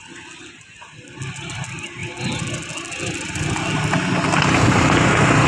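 A motor vehicle's engine running steadily, growing louder over several seconds as it approaches along the road.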